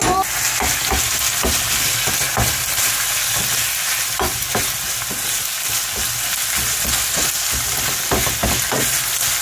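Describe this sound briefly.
Chicken and onions sizzling in a frying pan as coconut-garlic puree is fried in. A wooden spatula scrapes and knocks against the pan in irregular sharp strokes as the mixture is stirred.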